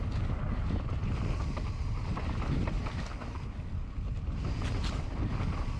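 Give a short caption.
Wind buffeting the camera's microphone while riding a mountain bike down a trail, over a constant rattle and frequent knocks from the bike's tyres, chain and suspension on rough ground.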